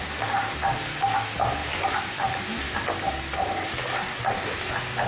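Diced vegetables sizzling in a frying pan, stirred and scraped with a wooden spatula: a steady frying hiss with an irregular run of short scrapes, a few a second.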